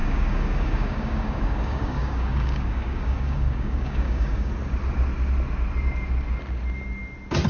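City bus engine running with a steady low rumble. About seven and a half seconds in, a shop door opens with a sharp clunk and a door bell rings on several pitches, fading away.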